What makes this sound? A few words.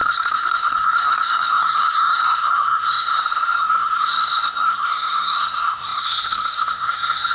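frogs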